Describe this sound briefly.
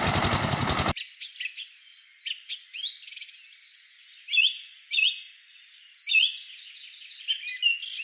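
Songbirds chirping and trilling, many short high calls one after another.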